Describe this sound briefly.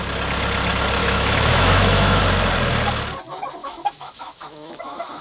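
Branson compact tractor's diesel engine running under load as it pushes a shed on its pallet forks, its pitch shifting a couple of times.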